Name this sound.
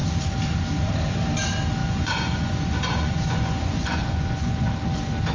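kitchenware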